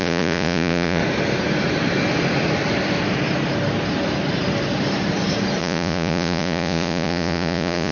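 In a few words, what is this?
traffic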